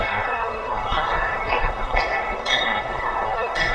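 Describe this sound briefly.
Chimes ringing in irregular, scattered strikes at many different pitches over a steady rushing noise.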